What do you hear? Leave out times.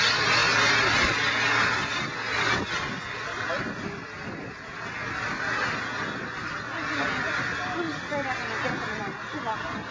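Loud, steady rushing hiss as extinguishing agent is sprayed onto a burning liquefied natural gas pool fire.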